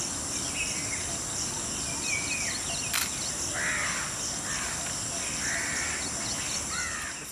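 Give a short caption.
Outdoor nature ambience: birds giving short chirps and calls over a steady high-pitched hum.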